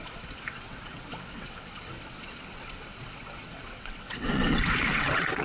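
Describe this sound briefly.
Scuba diver breathing through a regulator underwater, faint.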